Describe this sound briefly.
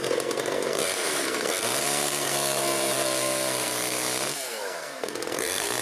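Vintage Sachs-Dolmar 105 two-stroke chainsaw running and cutting tree branches. The engine revs up and sags back down again and again as the chain bites into the wood. The saw runs again after its carburettor and chain-oil pump were cleaned out.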